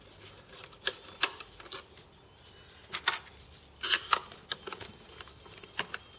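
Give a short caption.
Irregular small clicks and ticks of a magnetic screwdriver undoing self-tapping screws in the plastic housing of a PTZ camera, in scattered clusters, over a low steady hum.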